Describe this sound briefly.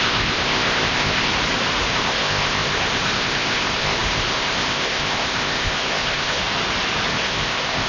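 Small waterfalls splashing over rock ledges into a lake: a steady rush of falling water that grows gradually louder.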